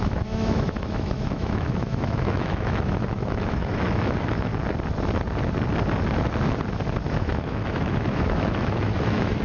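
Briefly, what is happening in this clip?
DJI Phantom quadcopter's motors and propellers humming steadily in flight, heavily masked by wind rushing over the onboard camera's microphone.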